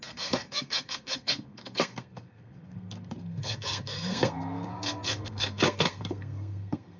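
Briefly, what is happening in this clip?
Cordless impact driver driving screws into hardwood in several short spurts, each a rapid rattling hammer, with the motor's pitch rising as it spins up.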